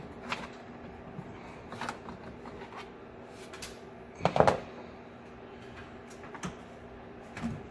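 Hands working loose the stock plastic intake tube and air box of a truck engine: scattered plastic clicks and knocks, the loudest about four and a half seconds in, over a faint steady hum.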